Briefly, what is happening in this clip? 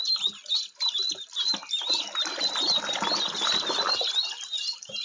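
A brood of domestic ducklings peeping shrilly and continuously, many overlapping high chirps.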